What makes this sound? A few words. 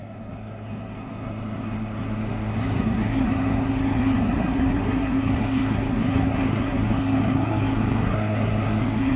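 boat engine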